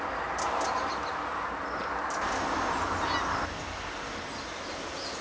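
A flock of geese flying over in a skein, many honking calls overlapping into a chorus that cuts off about three and a half seconds in.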